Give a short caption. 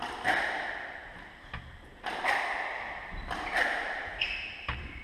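Squash rally.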